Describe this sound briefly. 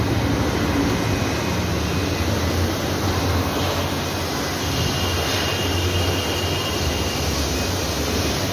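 Steady din of a truck chassis assembly hall: a constant low machinery hum under a broad noise.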